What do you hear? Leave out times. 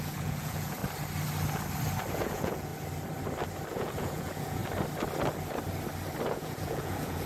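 Outboard motorboat running at speed: a steady engine drone under wind buffeting the microphone and rushing water.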